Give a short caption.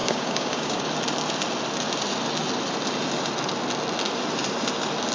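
Stick (arc) welding: the electrode's arc crackles and sizzles steadily and unbroken as the rod burns down.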